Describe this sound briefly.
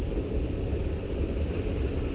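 Vaporetto water bus's diesel engine running steadily under way, a low rumble with a steady hum, over the churn of its wake.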